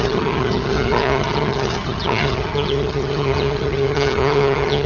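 Outdoor background sound: a steady hum over a low rumble, with short high chirps at a quick, irregular rate.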